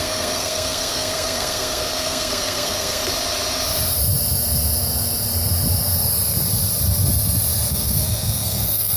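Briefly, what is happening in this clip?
DC TIG welding arc hissing steadily from an Everlast PowerTIG 210EXT set to about 110 amps, joining carbon steel square tube to galvanized sheet metal.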